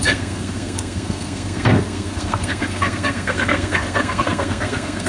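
A dog panting quietly, with one sharp knock about two seconds in.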